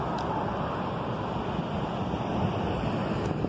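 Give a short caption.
Steady rushing of wind on the microphone mixed with road traffic, with two faint ticks.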